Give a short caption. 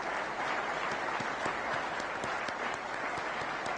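Audience applauding.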